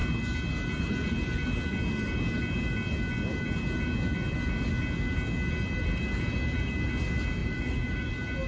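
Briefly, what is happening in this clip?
Union Pacific intermodal freight cars rolling past a grade crossing: a steady, loud rumble of steel wheels on the rails, with a steady high-pitched ringing held over it.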